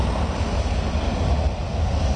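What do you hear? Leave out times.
Boeing C-17A Globemaster III's four Pratt & Whitney F117 turbofans at take-off power during the take-off roll.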